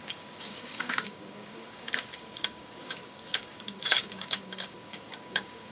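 Clear adhesive tape pulled off a desk dispenser and torn off to tape a cardboard tube: a run of small crackles and sharp clicks, loudest about two-thirds of the way through.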